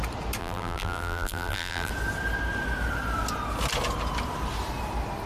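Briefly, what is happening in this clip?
Emergency vehicle siren wailing, a single tone slowly rising and falling in long sweeps, heard from inside a moving car over steady low road rumble, with a few sharp clicks.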